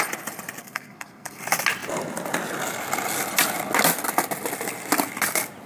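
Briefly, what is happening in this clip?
Skateboards on asphalt: several sharp clacks of tails popping and boards slapping down during flip-trick attempts, with wheels rolling in between.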